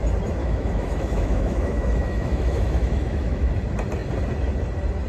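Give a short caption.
Freight train of tank cars rolling past: a steady low rumble of wheels on rail with clickety-clack over the joints, and a faint steady high squeal.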